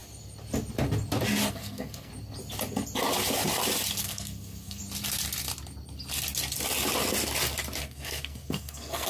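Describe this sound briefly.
Rustling and light clicking as a forced-air full face mask and its cardboard box are handled.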